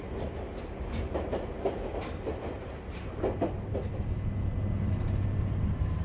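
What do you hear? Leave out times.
Shinkansen bullet train running.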